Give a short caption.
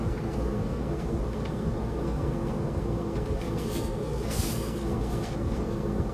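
Steady low background hum throughout, with short rustles and swishes of paper and card as booklet pages are turned and record sleeves are handled.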